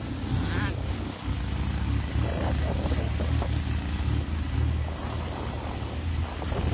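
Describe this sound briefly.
A motorcycle engine running on a rough dirt road, with heavy wind rumble on the phone's microphone. The low rumble weakens and comes back a few times.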